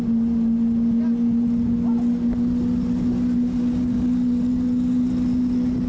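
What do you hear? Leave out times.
Lamborghini engine droning steadily at a light cruise, heard from the car itself.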